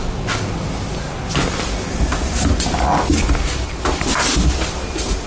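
A wooden cabinet door being handled and swung open on its metal hinges, giving a few sharp clicks and knocks. The loudest come about three and four seconds in.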